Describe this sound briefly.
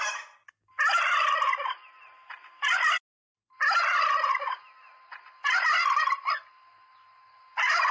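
Domestic turkeys gobbling.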